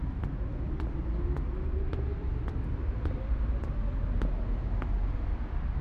U-bahn station, Rosa Luxemburg Platz, Mitte, Berlin, Germany - walking, silence, train comes
Sonopoetic paths Berlin